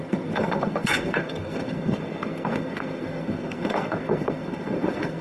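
Tater tots being set by hand into a glass casserole dish: light, irregular clicks and taps of the tots against the glass and each other, the sharpest a little over half a second in.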